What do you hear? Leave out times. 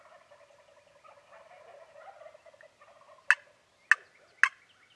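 Wild turkey gobbling, several rattling gobbles in turn, mostly faint.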